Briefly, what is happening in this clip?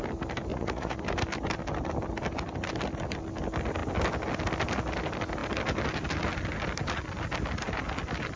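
Wind buffeting the microphone on a fishing boat under way, over the steady hum of the boat's outboard motor running at a constant speed.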